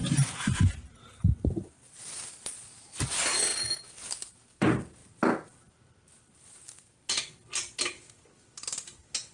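Irregular metallic clinks and knocks of a wrench being set on and worked against the 18 mm bolts that hold a Brembo front brake caliper, with short quiet gaps between strikes.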